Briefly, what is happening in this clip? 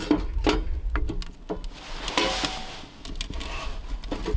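Fire being lit in a small stainless-steel wood stove: a run of irregular sharp clicks and knocks.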